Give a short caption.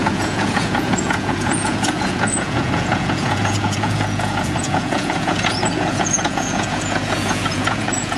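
Heavy diesel engines running steadily: a dump truck tipping a load of soil, joined later by a Mitsubishi BD2J crawler bulldozer working beside it.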